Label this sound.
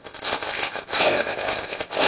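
card pack wrapper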